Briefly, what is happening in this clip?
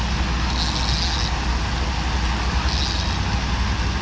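Steady low outdoor rumble.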